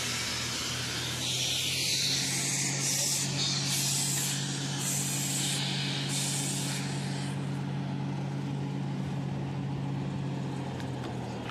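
An engine running steadily at a constant pitch, a low hum with overtones, with patches of high hissing noise over it during roughly the first half.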